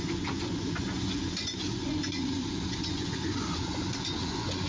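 Teppanyaki chef's metal spatulas clicking and scraping on the hot steel griddle while food sizzles, with a handful of sharp ticks over a steady low rumble.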